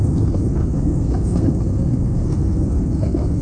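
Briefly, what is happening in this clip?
Steady low rumble of a Boeing 767's engines and rushing air, heard inside the passenger cabin as the airliner climbs after takeoff.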